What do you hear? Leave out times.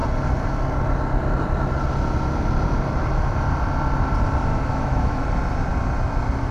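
Motorbike engine running at a steady speed while riding.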